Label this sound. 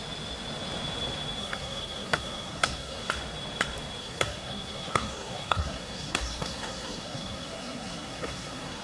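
knocking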